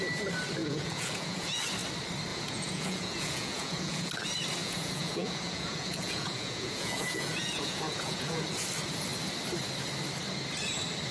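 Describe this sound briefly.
Outdoor ambience: a steady high insect drone under a faint murmur of distant voices, with scattered soft clicks and rustles.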